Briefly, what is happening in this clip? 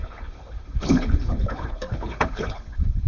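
Water lapping against the hull of a small anchored boat, under scattered knocks and clatter on deck.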